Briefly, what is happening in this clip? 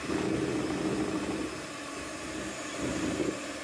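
Electric hand mixer (Miyako) running, its beaters whirring through thick cake batter as flour is mixed into whipped eggs and sugar. The motor sound surges unevenly as the beaters move through the batter.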